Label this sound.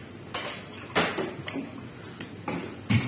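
metal parts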